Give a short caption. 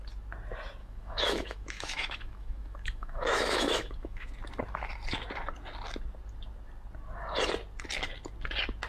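Close-miked eating of raw sea urchin roe: wet chewing and mouth sounds in irregular short bursts, over a steady low hum.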